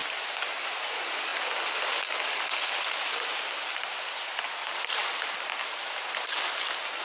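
Limes being picked by hand from a lime tree: leaves rustling and a handful of sharp snaps of fruit stems breaking, at uneven intervals.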